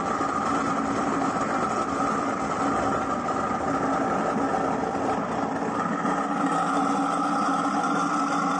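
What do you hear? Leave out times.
InSinkErator food waste disposer running steadily as it grinds food scraps and water into a slurry.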